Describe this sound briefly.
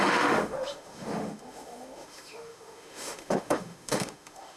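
A homemade linear-bearing carriage, a steel plate on bolted bearing wheels, rolled back and forth by hand along a steel rail.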